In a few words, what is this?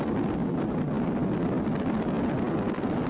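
wind noise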